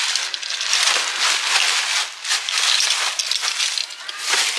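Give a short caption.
Large plastic bags rustling and crinkling in irregular bursts as they are handled and loaded into a car's boot.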